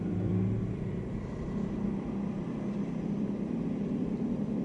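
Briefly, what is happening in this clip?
An engine running steadily.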